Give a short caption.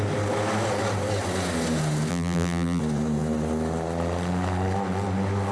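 Rally car engines revving hard as the cars drive a special stage, pitch climbing under acceleration and dropping at each gear change or lift, again and again throughout.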